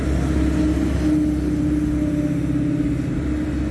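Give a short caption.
Hydraulic excavator's diesel engine running steadily at working speed, with a steady low rumble.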